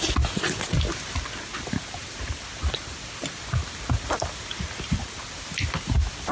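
Two-week-old Border Collie puppies tumbling and mouthing each other in early play: faint, scattered soft thumps, scuffles and clicks, with a slightly louder cluster near the end.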